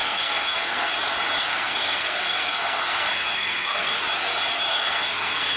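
Hot Tools Pro One Step Blowout hair dryer brush running: a steady rush of blown air with a thin, even high whine over it.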